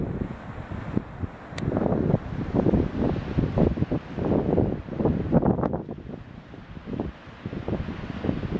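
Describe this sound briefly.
Wind buffeting the microphone in uneven gusts, over the steady wash of small waves breaking on a sandy beach.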